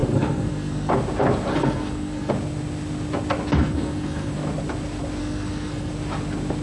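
A cupboard door being opened and handled: a run of clicks and knocks from the handle and door, the loudest a thump about three and a half seconds in, then quieter. A steady low electrical hum runs underneath.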